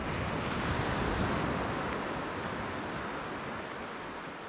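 Sea surf breaking and washing up the beach: a steady rush of water that swells about a second in and then slowly fades.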